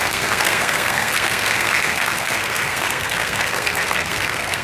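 Audience applauding, easing off a little near the end.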